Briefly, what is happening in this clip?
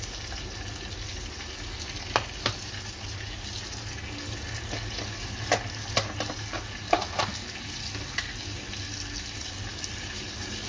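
Garlic and chopped vegetables frying in oil in a small saucepan over a gas flame, a steady sizzle.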